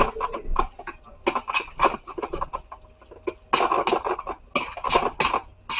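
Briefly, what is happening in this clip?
A metal fork stirring spicy sauce through instant noodles in a bowl.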